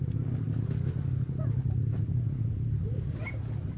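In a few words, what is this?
engine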